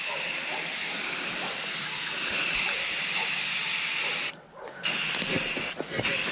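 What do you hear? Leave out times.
Aerosol spray paint can hissing as paint is sprayed onto a tree trunk.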